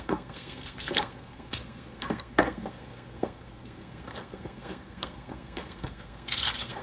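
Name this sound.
screwdriver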